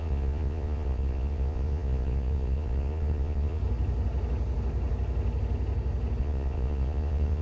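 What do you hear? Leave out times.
Cat D11T dozer's C32 diesel engine idling with a steady low rumble, heard from inside the cab.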